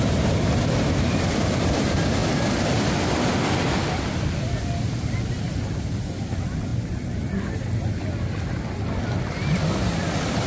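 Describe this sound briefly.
Surf breaking and washing up the beach in repeated surges, with wind buffeting the microphone.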